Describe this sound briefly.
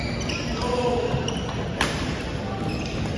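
Badminton play on a wooden gym floor: many short, high shoe squeaks.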